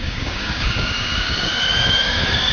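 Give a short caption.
Electric bike's CYC X1 Pro mid-drive motor whining under throttle, a high whine that rises in pitch as the bike accelerates.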